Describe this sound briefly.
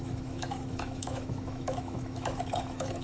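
A wooden spatula stirring sweet lime pulp, sugar and water in a glass jar to dissolve the sugar: irregular taps and clicks of wood against glass with liquid swishing. A steady low hum runs underneath.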